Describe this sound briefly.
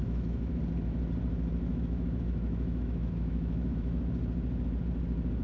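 Sport motorcycle engine idling steadily, heard close up from the bike itself.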